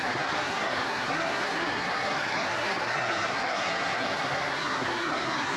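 Small river waterfall: water pouring steadily over a low rocky ledge, an even, unbroken rush.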